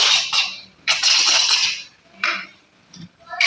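Two scratchy rustling bursts, then a single click, with a brief pitched sound near the end.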